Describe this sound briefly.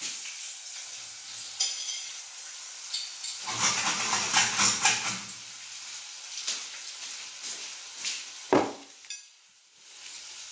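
Kitchen work off-camera.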